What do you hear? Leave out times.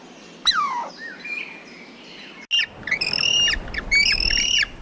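A string of animal calls.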